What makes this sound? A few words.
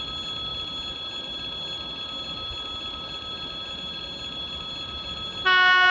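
train horn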